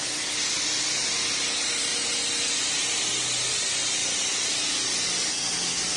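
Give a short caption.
Diamond concrete-cutting saw running continuously through reinforced concrete, a loud steady high-pitched hiss over a motor hum that shifts in pitch.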